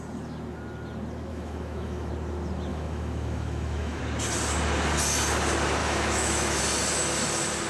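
Fiat ALn668 diesel railcar approaching, its diesel engine running with a steady low hum that grows louder. From about four seconds in there is a high-pitched metallic squeal.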